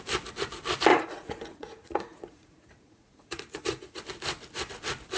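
Chef's knife sawing slices off a red onion on a wooden cutting board: rapid cutting strokes with a sharper knock about a second in, a pause of about a second near the middle, then more strokes.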